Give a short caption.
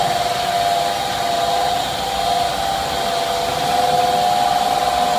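American Flyer Northern Pacific Alco PA three-unit diesel set (490/491/493) starting up and running.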